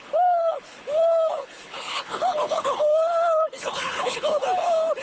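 A boy crying out without words in high-pitched wails: two short cries, then a longer drawn-out one around the middle, and more near the end.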